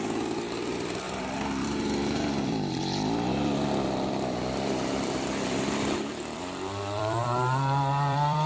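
Small two-stroke petrol engine of an RC gas boat running. Its pitch dips and comes back up about three seconds in. From about seven seconds it revs up sharply and holds a high, steady pitch as the boat runs at speed.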